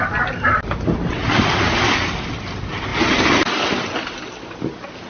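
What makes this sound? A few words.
geese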